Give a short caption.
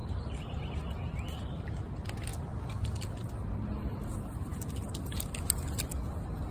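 A squirrel's claws clicking and scratching on rough tree bark as it climbs head-first down the trunk.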